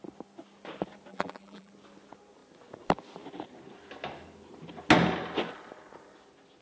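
Scattered knocks and clicks, then a single loud bang about five seconds in that dies away over about a second.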